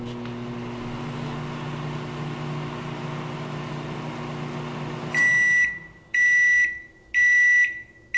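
Microwave oven running with a steady hum, then shutting off about five seconds in and giving four beeps about a second apart, signalling the end of the cooking cycle.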